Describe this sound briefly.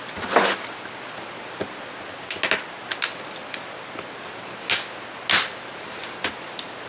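Scattered sharp clicks and taps of plastic, glass and metal at uneven intervals, a few much louder than the rest, as a laptop display assembly is pried at with a small knife and pressed apart by hand.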